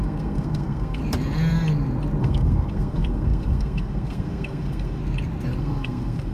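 Steady car road and engine noise heard inside the cabin while driving. From about one and a half seconds in, a turn signal clicks evenly, about three clicks a second, as the car approaches a turn.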